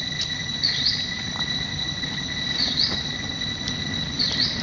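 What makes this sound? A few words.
insect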